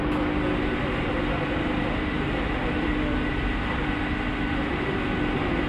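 Steady machinery hum and hiss with a faint constant tone and no knocks or strokes, from the coldbox core shooter's plant running while the machine stands still.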